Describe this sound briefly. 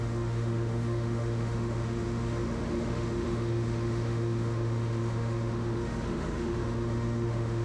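Hustler Trimstar 52-inch walk-behind mower's engine running steadily during mowing, a constant hum with only slight dips in its low note now and then.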